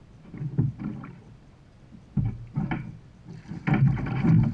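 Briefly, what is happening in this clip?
A hooked gar thrashing at the surface beside a kayak.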